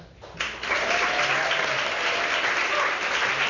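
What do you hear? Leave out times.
Audience applauding after a live stage performance.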